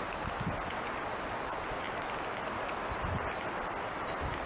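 Night insects chirping in an even pulsing rhythm over a steady high whine and hiss, with a couple of faint low thumps from the deer at the feeder.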